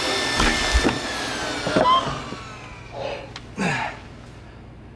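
Benchtop table saw cutting wood, its whine slowly falling in pitch as the blade winds down, with a couple of knocks about a second in.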